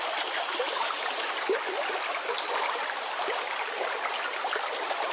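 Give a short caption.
Steady bubbling and trickling of aquarium water, aerated by air stones and submersible pumps.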